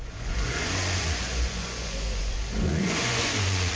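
2008 Scion xB's 2.4-litre four-cylinder engine revved twice while sitting in Park. The first rev comes about half a second in, and a sharper, louder one follows about three seconds in.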